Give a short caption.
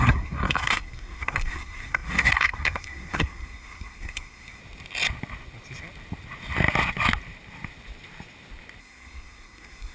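Rustling and swishing of tall grass and brush as someone walks through dense vegetation, in uneven bursts.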